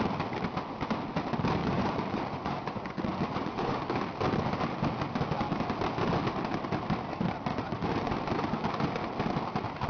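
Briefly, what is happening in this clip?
Aerial firework shells bursting one after another in a dense, continuous barrage of overlapping bangs.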